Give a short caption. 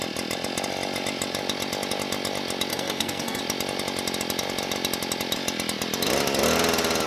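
Harbor Freight Predator post-hole auger's two-stroke engine being pull-started on its first run: several short yanks of the starter cord.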